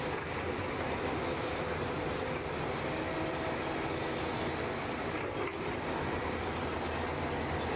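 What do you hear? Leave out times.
Kobelco hydraulic excavator's diesel engine running steadily under load while it digs and swings dirt into a dump truck, with other heavy diesel machinery running alongside. A constant, even engine drone throughout.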